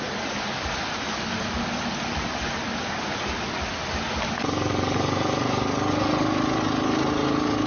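Floodwater rushing steadily. About four seconds in, an engine comes in over it and grows louder, then cuts off abruptly near the end.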